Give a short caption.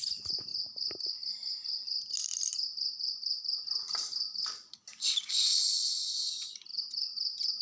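A cricket chirping in a steady, fast-pulsing high trill, over scattered clicks and rattles from a battery toy train running on its plastic track.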